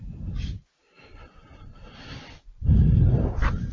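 Handling noise close to the microphone as a rotary attachment is worked into place: rustling and low knocks, a louder low bump about three seconds in, and a couple of light clicks near the end.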